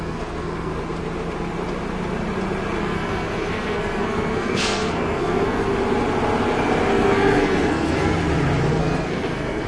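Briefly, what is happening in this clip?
Oncoming heavy truck's engine rumbling past, growing louder as it comes alongside and falling away after it passes, over the steady road and engine noise of the vehicle being filmed from.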